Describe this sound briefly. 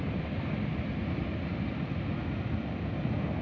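Rushing floodwater, a loud steady low rumble.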